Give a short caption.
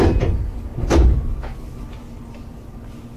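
Passenger doors of a JR West 521 series electric train operating: air hissing.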